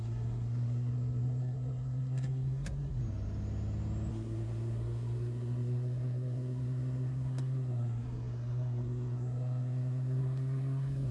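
5.9 Cummins inline-six turbo-diesel pulling under acceleration, heard from inside the truck's cab. Its pitch climbs steadily and falls sharply about three seconds in and again near the end as the transmission shifts up, with a faint high whistle rising and falling above it.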